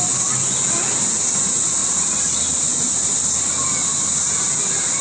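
Dense insect chorus, a steady high-pitched drone that carries on without a break.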